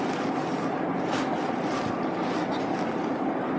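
Chalk drawing on a blackboard, a couple of short strokes about a second in and shortly after, over a steady background hum.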